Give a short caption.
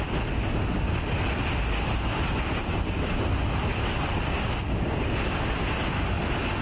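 Steady, loud rumble of a passenger train's coaches rolling across a steel truss railway bridge.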